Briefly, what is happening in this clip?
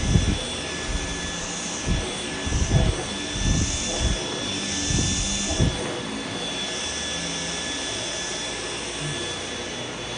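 Dyson V10 cordless stick vacuum running steadily with a high motor whine as its cleaner head is pushed over carpet tiles.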